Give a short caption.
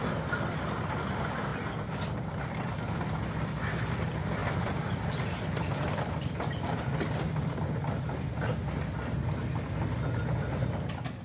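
Excavator-mounted hydraulic breaker working on a concrete slab. The machinery first runs steadily.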